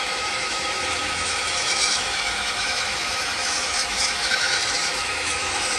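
Wood lathe running steadily with a motor whine while a shop towel wipes walnut oil onto the spinning wooden handle, adding brief hissing rubs about two and four and a half seconds in.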